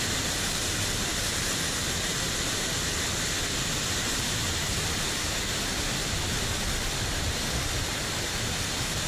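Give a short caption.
Steady noise of a tall waterfall pouring over a canyon cliff, mixed with strong wind buffeting the microphone.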